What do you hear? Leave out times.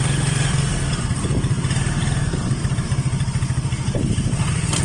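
Motorcycle engine of a motorcycle-and-sidecar tricycle running steadily under way, heard from inside the sidecar.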